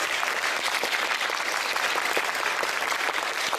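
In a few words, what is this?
applause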